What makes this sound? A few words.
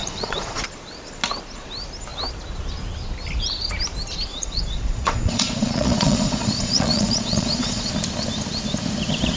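wood fire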